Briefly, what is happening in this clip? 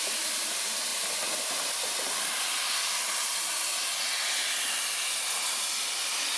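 Steady, fairly loud hiss of steam escaping from an 1877 De Winton vertical-boiler 'coffee-pot' steam locomotive.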